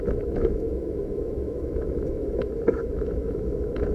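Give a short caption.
Suzuki Jimny JB23's 660 cc turbocharged three-cylinder engine and road noise heard from inside the cabin, a steady drone while driving.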